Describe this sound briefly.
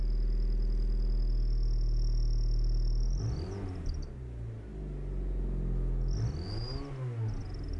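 Car exhaust fitted with clip-on turbo sound whistles on its twin tailpipes, on a 1500 cc engine.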